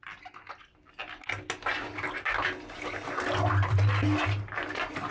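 Wet, water-filled rubber balloons being handled and pressed against the bottom of a bathtub, giving uneven rubbing, squelching and light splashing noises with small knocks, starting about a second in.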